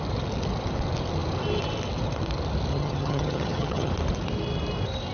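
Steady low rumble of street traffic, with scattered small crackles from a charcoal fire roasting a corn cob.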